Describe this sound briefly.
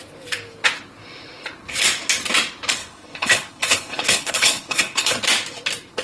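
A tarot deck being shuffled by hand, the cards tapping and clicking against each other in quick, irregular strokes.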